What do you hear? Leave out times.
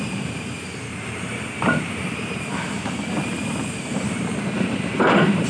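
Steady machine-shop noise with a faint wavering whine, broken by several sharp knocks and rubs from a phone being handled close against a jacket.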